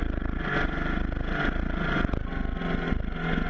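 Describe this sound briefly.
Yamaha FJ-09's 847 cc inline-three engine pulling hard around a track lap.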